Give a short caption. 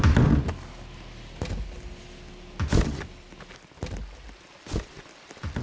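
A series of about fifteen irregular thuds and knocks.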